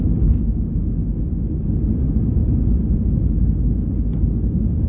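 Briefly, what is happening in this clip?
Steady, deep engine and airflow noise heard inside the cabin of a British Airways Airbus A320-232, an airliner with IAE V2500 engines, under way.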